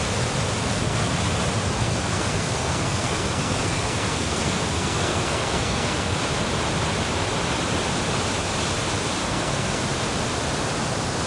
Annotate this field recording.
Tech note : Sony PCM-M10 internal microphones.